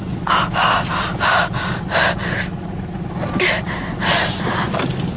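A person breathing hard in quick, excited gasps, about five or six in a row, then a sharper catch of breath and a longer breathy exhale about halfway through.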